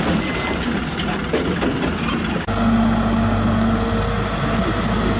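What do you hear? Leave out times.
Diesel engines of heavy earthmoving machines running: Toyota Dyna dump trucks and a CAT 320D2 hydraulic excavator at work.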